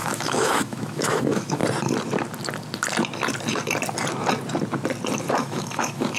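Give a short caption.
Close-miked messy eating: wet chewing and lip smacking on saucy pizza crust and fettuccine, a dense run of moist clicks and squelches.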